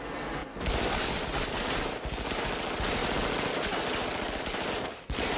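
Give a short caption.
Dense, rapid pistol gunfire in a long continuous volley.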